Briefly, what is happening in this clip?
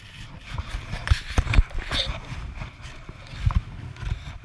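Small red plastic snow shovel scraping and scooping through snow, with crunching snow.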